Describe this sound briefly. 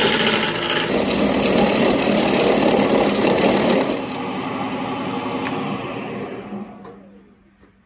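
Wood lathe spinning a square apple burl blank while a gouge roughs it down to a cylinder.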